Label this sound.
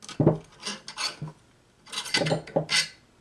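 hand tools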